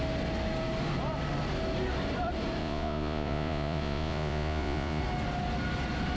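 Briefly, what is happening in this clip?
A military vehicle's engine runs loudly under load.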